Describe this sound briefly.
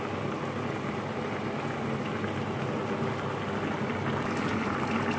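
Curry boiling hard in a frying pan, a steady bubbling: the gravy is at the full boil at which the fish go in.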